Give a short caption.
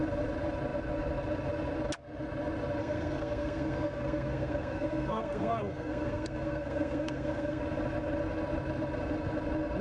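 Steady, loud droning hum of the running flame-and-exhaust-pipe rig, holding several fixed tones.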